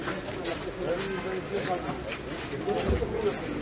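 Crowd of men talking at once outdoors, a steady overlapping murmur of many voices with no single speaker standing out.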